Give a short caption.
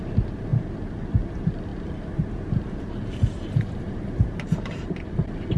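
Steady low hum with repeated low thumps.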